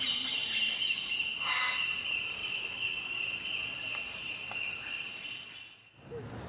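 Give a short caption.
Rainforest insect chorus: steady, shrill high-pitched buzzing from many insects.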